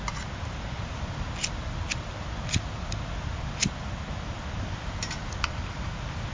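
Light metallic clicks and taps, about eight scattered over several seconds, as a metal spoon is worked on a small meths camping stove, over a steady low rumble of wind on the microphone.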